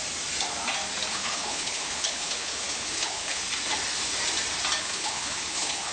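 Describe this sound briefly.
Industrial egg breaking and separating machine running: a steady, dense clatter of many small clicks from its metal cracking arms and cups, over a constant hiss.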